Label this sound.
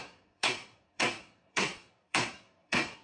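hammer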